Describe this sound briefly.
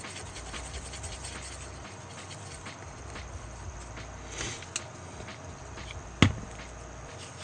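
Small paintbrush mixing acrylic paint on a plastic palette: quiet, soft rubbing and dabbing.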